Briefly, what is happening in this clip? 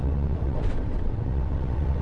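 Steady engine drone and road rumble heard inside a truck cab at highway speed, with a couple of faint clicks.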